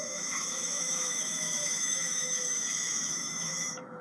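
Breath blown steadily through a bubble wand to blow a bubble, a soft even hiss that breaks off about four seconds in and starts again half a second later.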